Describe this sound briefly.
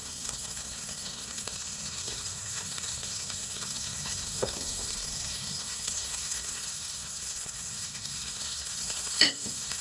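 Steak and butter frying in a metal roasting tin on a portable butane stove, a steady sizzle.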